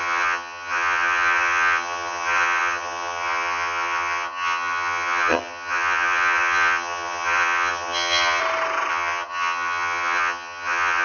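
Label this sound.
electric motor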